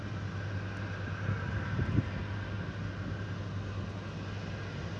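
Distant Airbus A320 jet airliner on final approach, its engines giving a steady low drone with a faint high whine. A brief low thump about two seconds in.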